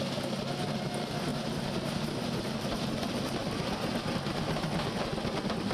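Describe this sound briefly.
A street drum band of snare and bass drums playing together in a fast, dense beat.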